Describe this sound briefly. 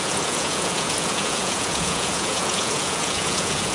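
Recorded rain falling steadily: a dense, even hiss of rain with scattered drop ticks.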